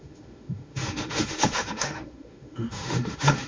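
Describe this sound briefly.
Kitchen knife slicing through a cucumber on a cutting board.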